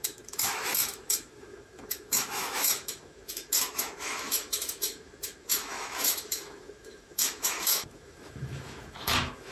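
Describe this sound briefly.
Metal vegetable peeler scraping the skin off eggplants in a series of short strokes over a wooden cutting board.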